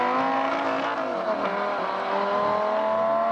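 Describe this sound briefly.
Audi R8 with a loud Larini aftermarket exhaust accelerating hard away down the strip, its engine note rising through the gears.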